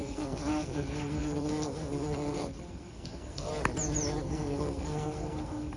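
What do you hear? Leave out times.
Bees buzzing faintly, a low drone that wavers in pitch and fades in and out as they move among the flowers.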